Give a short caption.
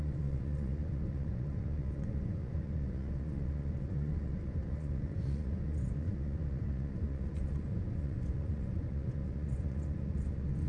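Boeing 787-9 passenger cabin noise on final approach: a steady low rumble of the engines and airflow, with a faint steady high whine running through it.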